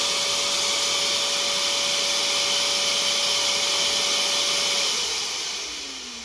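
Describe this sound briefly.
A triangular detail sander switches on and its motor whines up to a steady hum.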